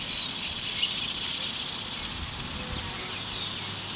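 Small birds chirping in short, scattered calls over a steady high hiss and a low rumble of wind.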